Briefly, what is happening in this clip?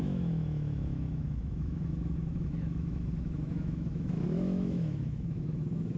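Ported standard-engine Vespa Matic scooters idling and being revved in quick repeated throttle blips.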